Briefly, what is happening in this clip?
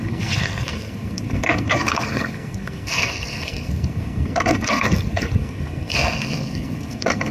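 Muddy water sloshing and splashing as a plastic bucket is dipped and dragged through shallow mud, in short separate bursts with a few sharp knocks.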